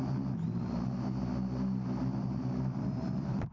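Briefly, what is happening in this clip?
Parrot AR.Drone 2.0 quadcopter's four electric motors and propellers running steadily, with a thin high whine over the drone of the blades, heard up close from the camera mounted on the drone.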